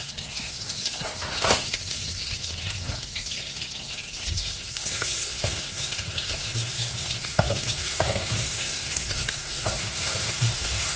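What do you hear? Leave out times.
Butter and oil sizzling in a stainless steel pot, with chopped carrot, onion and potato pushed in and stirred with a wooden spatula, with taps and scrapes of the spatula.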